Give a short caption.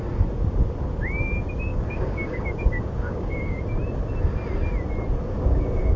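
Low rumble of wind buffeting the microphone.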